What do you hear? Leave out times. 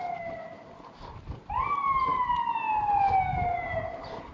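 Emergency vehicle siren wailing in two long sweeps.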